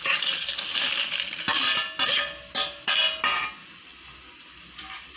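Slotted steel spoon scraping and clinking against a steel colander and a steel mixer-grinder jar as dried red chillies are tipped in. Several sharp metallic clinks with a brief ring in the first four seconds, and one more clink near the end.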